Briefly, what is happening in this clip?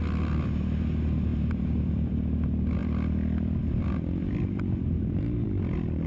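Racing quad's single-cylinder four-stroke engine at full race pace, revving up and down with throttle and gear changes, heard close from an onboard camera, with rattles and knocks from the machine over the bumps.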